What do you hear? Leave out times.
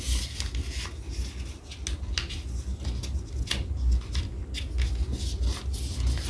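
A sheet of paper being handled, folded and creased by hand: rustling, rubbing and short sharp crease sounds over a steady low hum.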